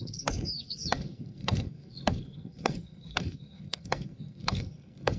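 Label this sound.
knocking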